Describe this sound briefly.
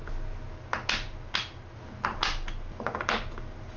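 Sharp metallic clacks of a steel plate and flat countersunk magnets snapping together and being set down on a wooden board, the first clack the loudest.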